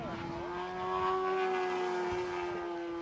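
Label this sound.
model airplane engine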